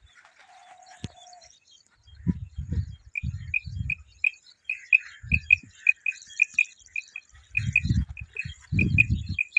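Quail calling: short, high whistled notes repeated in quick pairs and triplets, starting about three seconds in. Irregular low rumbles come and go beneath them.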